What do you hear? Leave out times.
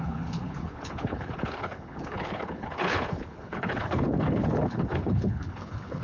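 Small passenger boat under way at sea: its engine runs steadily under a loud rush of wind and water, with scattered knocks and rattles from the hull and canopy frame on choppy water.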